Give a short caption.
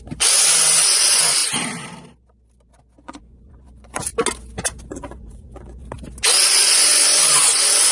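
Corded angle grinder with a cut-off wheel cutting into PVC pipe.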